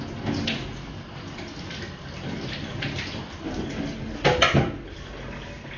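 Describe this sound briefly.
Kitchen tap running into a sink with dishes and utensils clattering while being washed.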